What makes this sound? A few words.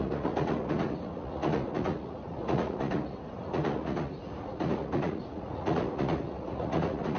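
freight train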